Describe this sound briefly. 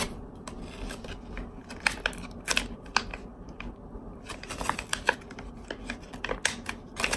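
Irregular small clicks, taps and rustles of a toothbrush travel case and its packaging being handled.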